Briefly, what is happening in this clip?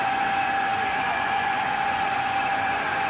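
GIDUE MASTER Combat flexo label press running at production speed: a steady machine hum with one constant whine over it.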